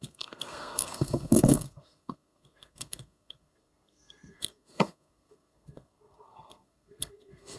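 Small metal clicks and scrapes of watchmaker's hand tools working a wristwatch case and movement. A louder handling scrape comes about half a second in, then a scatter of single sharp clicks.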